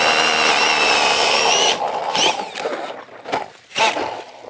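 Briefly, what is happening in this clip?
Power ice auger drilling a hole through thin lake ice.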